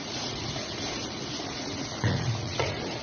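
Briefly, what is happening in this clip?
Minced garlic sizzling steadily in hot oil in a frying pan, stirred with a wooden spatula that scrapes and taps against the pan now and then.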